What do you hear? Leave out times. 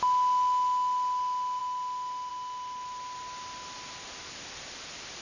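A 1 kHz sine-wave test ping, rendered at 16-bit at −80 dBFS and boosted 80 dB for listening.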